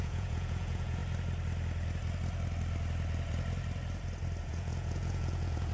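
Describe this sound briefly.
Turbocharged air-cooled VW Beetle flat-four engine running steadily at an even, unchanging pitch.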